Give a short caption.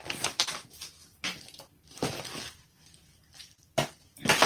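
Paper packaging crinkling and rustling as it is handled, in several short irregular bursts.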